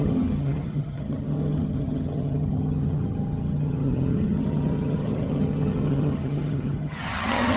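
Toyota Sports 800's 800 cc air-cooled flat-twin engine heard from inside the cabin while driving, running under load with its revs shifting up and down. Near the end it changes abruptly to the car heard from outside, louder and with a strong hiss over the engine.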